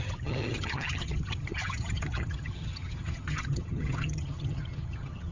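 Water splashing and trickling as a fish is swished and rinsed by hand in shallow river water, with irregular splashes over a steady low rumble.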